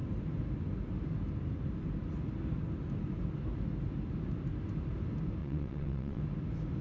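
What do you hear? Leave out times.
Steady low rumble of a Boeing 737-800's CFM56 jet engines and rushing airflow heard inside the passenger cabin during final approach and landing, with flaps extended.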